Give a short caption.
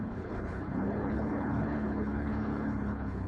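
A farm bike's engine revving up and easing off several times as it drives across a field, over a steady low rumble.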